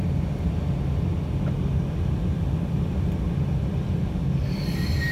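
ATR 72 turboprops running in reverse pitch to back the aircraft out under its own power: a steady low propeller drone, with a short high whine near the end.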